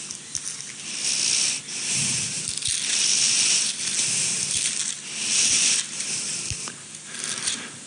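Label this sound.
book pages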